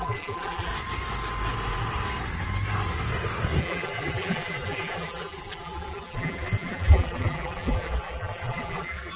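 AEG Ultimate 8000 (AP81A25ULT) cordless stick vacuum running, a steady rushing hiss with a thin high motor whine as its nozzle sucks over car-boot carpet.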